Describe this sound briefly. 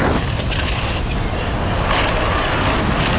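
Steady wind rush buffeting the microphone of a bike-mounted camera as a mountain bike rides fast down a steep dirt slope. Faint crunches from the tyres on loose dirt come through it.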